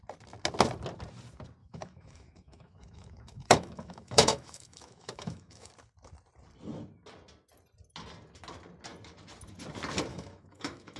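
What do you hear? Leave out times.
Hard plastic lids and egg trays of a Gaun roll-out chicken nesting box being handled and forced together: repeated knocks and clattering.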